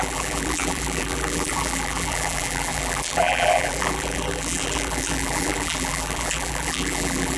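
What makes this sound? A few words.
eating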